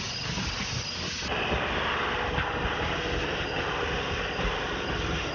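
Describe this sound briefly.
Cleaning work on an old car's body.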